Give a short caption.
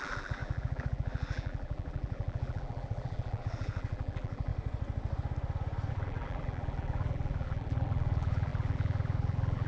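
Yamaha MT-15's single-cylinder engine pulling away at low speed and running steadily.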